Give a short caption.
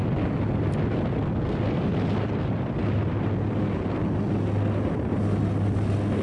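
De Havilland Canada DHC-6 Twin Otter's two PT6A turboprop engines at take-off power through the take-off roll and climb-out: a loud, steady propeller drone with a strong low hum.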